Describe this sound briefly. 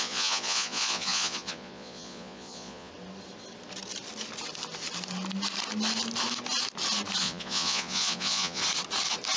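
Sandpaper, 220 grit, rubbed by hand over a wooden handle piece with a brass pin.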